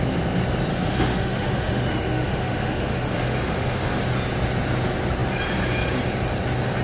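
Illinois Central Gulf GP8 diesel-electric locomotive's EMD 567 V16 engine running at the head of a departing passenger train, heard as a steady low drone as the train moves away.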